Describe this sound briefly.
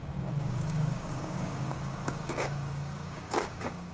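Packing tape on a cardboard parcel being slit with a pocket knife while the box is handled: a low, steady hum with a few sharp clicks and taps.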